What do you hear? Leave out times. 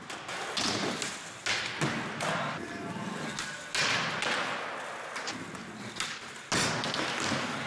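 Skateboard wheels rolling on a skatepark floor, broken by several sharp clacks and thuds of the board popping and landing, which echo in a large hall.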